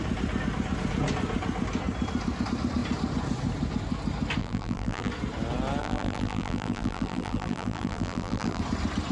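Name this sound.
engine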